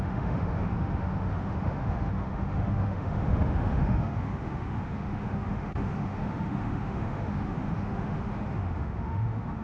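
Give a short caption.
Yamaha MT-09 SP's three-cylinder engine running at steady cruising revs under way, with wind noise on the microphone.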